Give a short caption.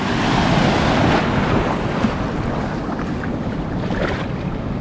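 Small waves washing over shallows thick with sargassum seaweed, with wind buffeting the microphone.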